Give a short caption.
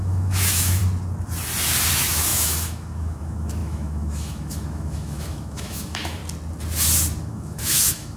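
Dry scouring powder (Ajax mixed with baking soda) swished and rubbed.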